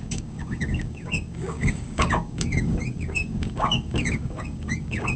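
Marker writing on a glass lightboard: a run of short, irregular squeaks and light scratches as the felt tip moves over the glass.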